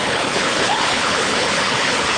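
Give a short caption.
Steady rush of a shallow rocky stream running over boulders.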